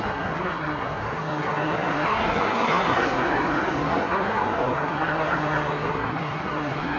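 Steady wash of wind and water with a low, steady engine hum from passing ships, and a few faint chirps in the middle.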